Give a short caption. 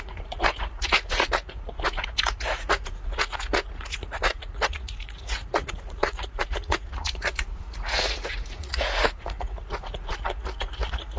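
Crunchy biting and chewing of a thin pancake wrap filled with lettuce and spicy fire-chicken instant noodles: a dense, irregular run of crisp crackles, close to the microphone.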